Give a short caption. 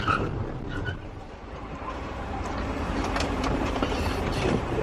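Car driving, heard from a dashcam: steady engine and road noise, with a few short knocks.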